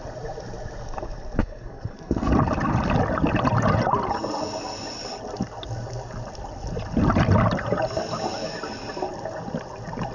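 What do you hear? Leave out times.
Scuba diver breathing through a regulator underwater: exhaled air bursts out as bubbles in loud, gurgling rushes, with a short high hiss from the regulator on each inhalation between them.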